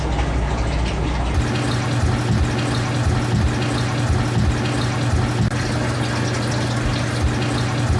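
A steady low electrical hum with scattered faint clicks and taps at irregular intervals.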